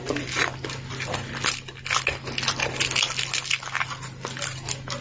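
Fingers tearing a deep-fried puri and scooping chickpea curry with it: faint papery tearing and crackling, with a few sharper crackles.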